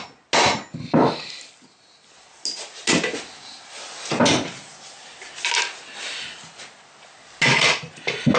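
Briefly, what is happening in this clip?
Hammer blows on plywood uprights, driving them onto 6 mm mild steel rods.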